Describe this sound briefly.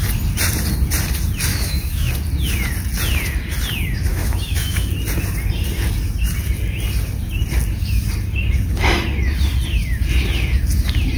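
Outdoor ambience with birds calling in short, repeated downward-sliding whistles over a low steady rumble, with frequent soft clicks throughout.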